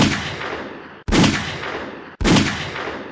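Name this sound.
pistol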